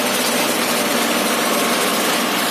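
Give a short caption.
Tractor engine running steadily under load while its PTO drives an offset disc harrow with a seeding attachment through the soil.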